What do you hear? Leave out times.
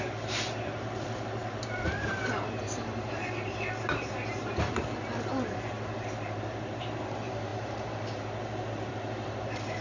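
Steady low hum under faint background voices.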